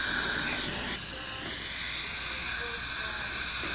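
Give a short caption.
Implant drill handpiece running with a steady high whine and hiss while drilling the implant site through a surgical guide.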